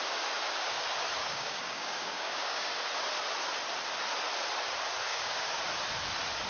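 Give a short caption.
A tall jet fountain shooting water high into the air, its spray falling back and splashing into the pond: a steady, unbroken rush of falling water.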